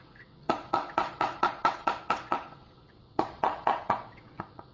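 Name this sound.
wooden spoon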